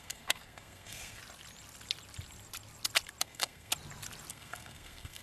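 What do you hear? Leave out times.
Bare hands working wet mud and shallow muddy water.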